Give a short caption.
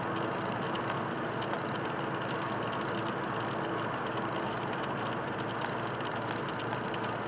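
Steady in-cab engine and road noise of a semi truck's diesel engine cruising at highway speed.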